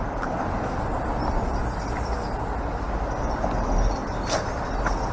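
Footsteps on asphalt as a person walks, over a steady low rumble, with faint high insect chirps in the background.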